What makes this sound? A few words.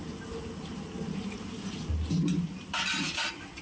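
cooking utensil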